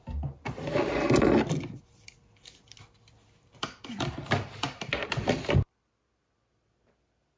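Handling noise as a hand picks things up off a wooden desktop: rustling with knocks and clicks, in two bursts, the first louder, cutting off suddenly.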